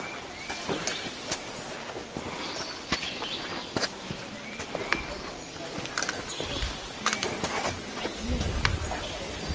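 Irregular sharp taps and clicks in an outdoor setting, with a few short rising bird-like chirps scattered through and a brief low rumble near the end.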